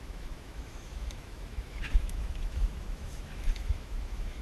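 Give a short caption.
Footsteps on limestone rock and loose gravel.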